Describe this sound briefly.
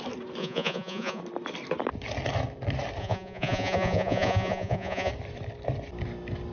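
Raw chicken drumsticks being mixed by hand with seasoning and mayonnaise in a plastic bowl: wet squishing with many small knocks of the pieces against the bowl.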